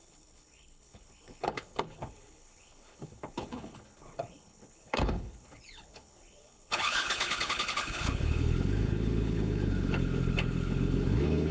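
Car door latch clicks and a door shutting about five seconds in; then the starter of a classic Datsun Z (S30) coupe cranks for about a second before the engine catches and settles into a steady idle, with a short blip near the end.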